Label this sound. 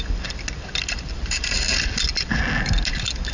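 scuba bubbles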